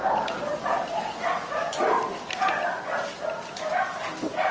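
A dog barking over and over, about two to three short barks a second, with a few faint clicks.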